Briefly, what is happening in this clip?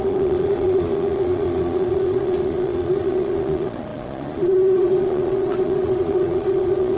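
Airport metro express train running on its line, its electric traction drive whining over the rumble of the wheels on the rails.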